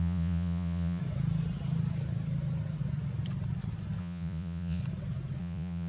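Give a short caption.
Steady low hum of an engine running at idle.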